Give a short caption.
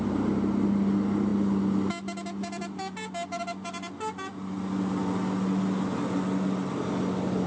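Heavy diesel trucks running under load, a steady engine drone.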